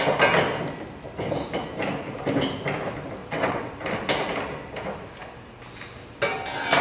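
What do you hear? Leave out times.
Metal clinks and ratchet clicks as the rear subframe mounting bolts are started by hand.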